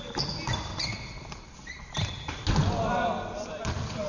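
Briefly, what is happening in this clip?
A handball bouncing and slapping on a sports hall's wooden floor, mixed with players' running footsteps and shouted calls, all echoing around a large hall.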